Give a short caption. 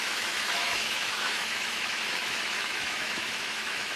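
Hot fat and juices sizzling in a roasting pan under a fresh-roasted whole chicken, a steady loud hiss.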